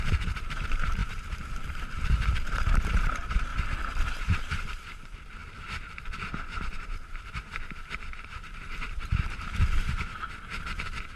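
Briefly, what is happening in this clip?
Mountain bike riding fast down a rough dirt trail, heard from a bike-mounted camera: wind buffeting the microphone and a run of knocks and rattles as the wheels and suspension hit roots and bumps, over a steady high-pitched whir.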